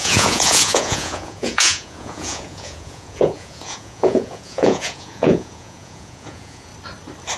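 Phone being handled: a burst of rustling and a sharp click, then four soft footsteps on a wooden floor about half a second apart.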